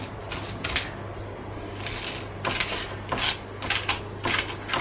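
Seeds and stringy pulp being scraped out of a halved spaghetti squash: a run of short, scratchy scrapes, a few at first and then coming quickly, about two a second, in the second half.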